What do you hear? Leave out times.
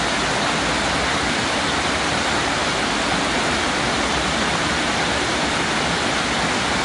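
A small waterfall pouring over a rock ledge into a shallow rocky pool: a steady, even rush of falling and splashing water.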